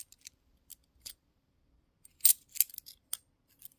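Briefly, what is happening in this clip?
50p coins clinking and clicking against each other as they are handled, in three short clusters of sharp clicks with pauses between.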